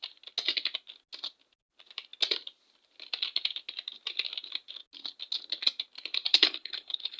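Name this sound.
computer keyboard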